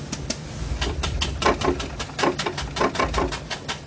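A 2-inch paintbrush tapping straight down onto a stretched canvas: a quick, even run of soft taps, about five a second, getting louder about a second in.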